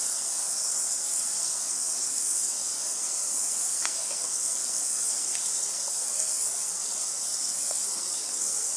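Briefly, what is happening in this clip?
A steady, high-pitched chorus of insects shrilling without a break.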